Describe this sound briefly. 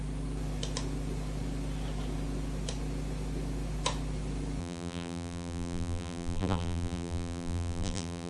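Typing on a computer keyboard: a few single clicks early on.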